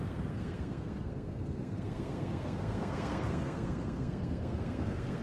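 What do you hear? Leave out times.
Rough surf breaking among rocks: a constant low rumble of the sea.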